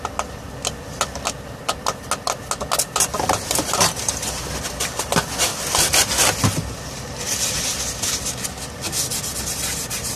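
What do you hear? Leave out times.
A tissue wet with alcohol is wiped back and forth over a laptop motherboard to clean it, a scratchy rubbing sound. Scattered sharp clicks and ticks run through it.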